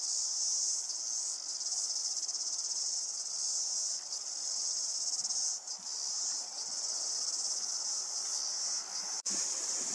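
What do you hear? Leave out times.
A dense chorus of insects shrilling steadily and high-pitched without a break.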